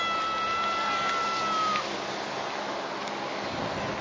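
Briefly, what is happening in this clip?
A cat meowing.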